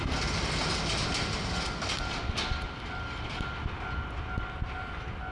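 JR Freight DE10 diesel-hydraulic locomotive running away along the track, its sound fading. Sharp clicks come from its wheels passing over rail joints and points.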